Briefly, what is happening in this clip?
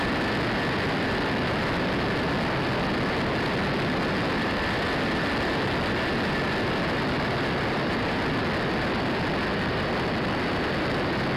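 Radio-controlled DC-6B scale model's four motors and propellers running steadily in flight, mixed with rushing airflow, heard from a camera mounted on the model; a loud, unchanging drone with a thin steady whine above it.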